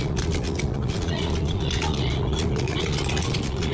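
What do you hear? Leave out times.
Quick, light ticking and crackling from a pot of vegetable broth heating on an electric hot plate, over a steady low hum.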